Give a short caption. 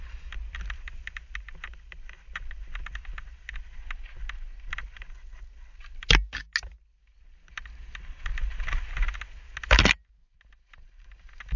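Mountain bike being ridden fast down a rough dirt singletrack, heard from the rider's helmet: a steady rush and rumble with constant rattling from the chain and bike over roots and stones. Now and then a sharp knock from a bigger hit.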